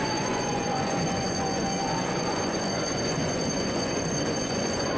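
Dutch level-crossing warning bell ringing continuously as a steady, high, ringing tone over a constant background hubbub. It cuts off suddenly about five seconds in.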